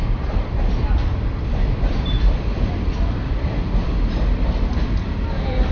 Ruifang, New Taipei City - Underpass